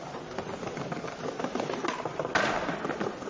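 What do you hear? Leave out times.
Skateboard wheels rolling on a smooth mall floor.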